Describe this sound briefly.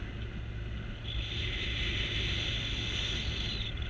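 Motorcycle riding along a mountain road, heard from a camera mounted on the bike.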